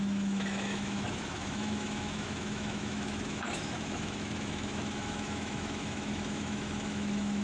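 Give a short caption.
Heavy machinery engine running steadily.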